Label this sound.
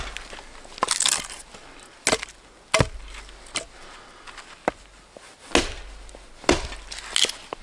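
axe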